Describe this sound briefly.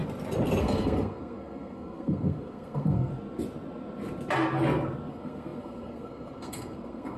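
Clanks and knocks of steel parts being handled on a welding frame.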